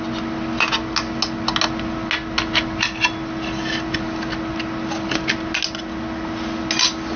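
Scattered sharp clicks and taps of a modem circuit board being handled and turned over in the hands, over a steady low hum.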